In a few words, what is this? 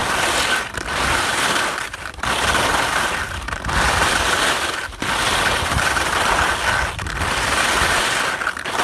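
skis on snow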